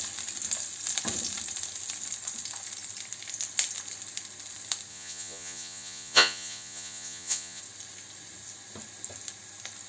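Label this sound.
frying onion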